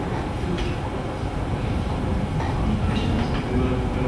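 Steady low rumble of room noise in a large hall, with faint murmuring voices and a few soft knocks.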